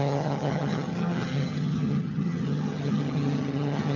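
Mud truck engine running hard at high revs, driving through a mud pit; about two seconds in the revs drop sharply and climb straight back up.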